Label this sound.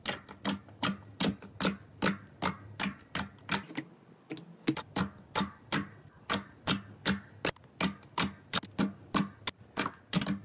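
slime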